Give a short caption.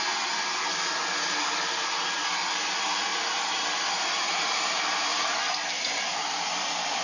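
Hair dryer running steadily: a constant rushing blow with a faint motor hum underneath.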